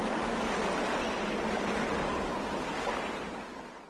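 Sea surf washing over rocks: a steady rush of water that fades out toward the end.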